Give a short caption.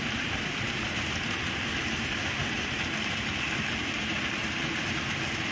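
N scale model train running along its track: a steady whir and rumble of the motor and wheels on the rails.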